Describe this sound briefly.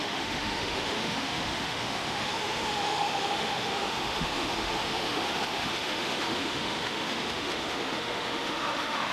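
Model railway trains running.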